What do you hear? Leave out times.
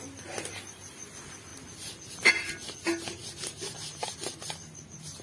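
Wooden rolling pin rolling out a small round of momo dough on a round stone rolling board: faint rubbing with scattered light knocks.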